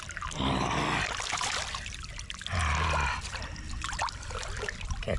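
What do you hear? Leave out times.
Shallow water splashing and sloshing as a conical bamboo polo basket trap is plunged again and again into flooded paddy water to trap fish.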